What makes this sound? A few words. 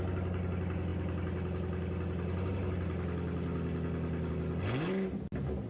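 car exhaust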